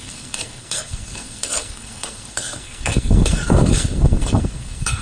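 Prawns sizzling in hot oil in a metal karahi while a metal spatula scrapes and stirs them in short strokes. The stirring gets louder and rougher about three seconds in.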